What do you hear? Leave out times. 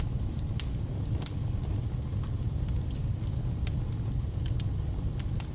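Wood fire burning in a fireplace: a steady low rumble with frequent small crackles and spits.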